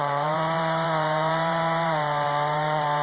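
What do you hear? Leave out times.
Husqvarna 562 XP chainsaw with a modified muffler running at full throttle through a log, its pitch sagging and recovering under the load.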